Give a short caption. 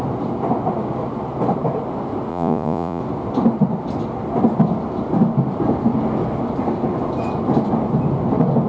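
Running noise of a Tobu Skytree Line express train heard from inside the passenger car: a steady rumble of wheels on rail with scattered light clicks over the track and a few faint steady tones.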